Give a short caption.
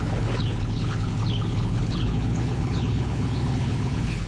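Birds chirping in quick repeated calls over a steady low rumble.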